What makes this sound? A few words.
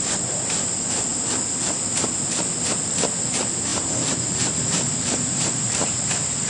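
insects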